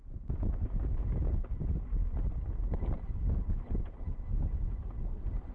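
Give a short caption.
Wind buffeting the microphone of a bike-mounted camera during a fast mountain-bike descent, with many short knocks and rattles from the bike running over a rocky, sandy trail.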